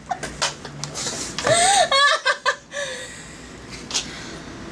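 A woman laughing: short breathy bursts, then one loud, high, wavering laugh about two seconds in, trailing off into quieter breaths.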